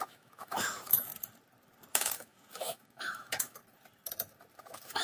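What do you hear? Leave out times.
Irregular light clicks, knocks and scrapes of metal parts being handled as a front brake caliper is worked back onto its bracket over new pads and rotor, with short quiet gaps between them.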